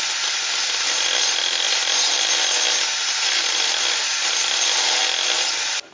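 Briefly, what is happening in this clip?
Table saw running and cutting a plywood board into strips.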